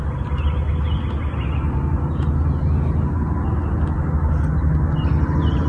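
Outdoor background: a steady low rumble, with birds chirping now and then.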